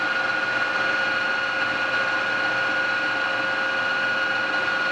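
American Tool Works heavy-duty engine lathe running under power at a steady spindle speed, its chuck turning, with a steady whine of several even tones.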